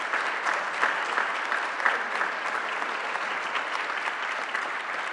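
Audience applauding, many hands clapping steadily and easing off slightly near the end.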